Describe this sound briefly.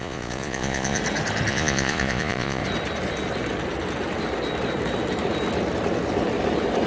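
S gauge model trains rolling past on the track.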